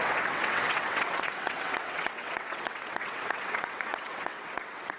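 Audience applause, a dense patter of many hands clapping that thins out after about a second and a half, leaving one loud clapper at about three claps a second over the fading applause.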